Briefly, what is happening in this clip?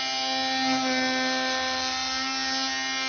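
Craftsman V20 cordless oscillating tool running with a sanding pad pressed against poplar wood: a steady whine with many overtones over the scratchy rasp of sanding.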